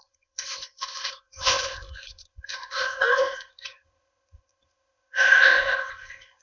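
A woman's excited, breathy laughs and gasps, with plastic wrapping crinkling in the first couple of seconds as it comes off a resin doll.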